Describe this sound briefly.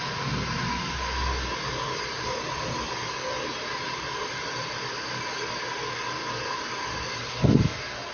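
Hand-held hair dryer running steadily, blowing air with a faint steady whine.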